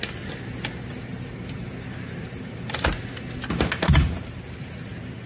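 Tools being handled on a workbench with a ribbed rubber mat: a few light clicks, then a cluster of knocks about three to four seconds in, the loudest a single dull thump as the plastic heat gun is lifted off the bench.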